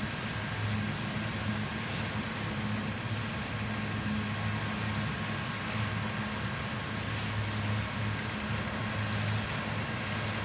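Loaded coal hopper cars rolling steadily past on the main line: a continuous rumble of wheels on rail, with a thin steady high tone over it.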